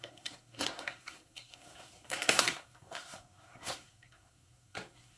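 Wig packaging being opened by hand: a series of irregular short rustles, the loudest about two and a half seconds in.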